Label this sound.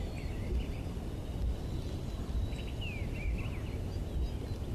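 songbird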